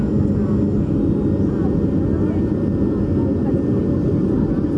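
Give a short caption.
Steady cabin drone of a jet airliner on its descent to land, heard from inside the passenger cabin: engine noise and rushing air, with a few steady hums beneath the roar.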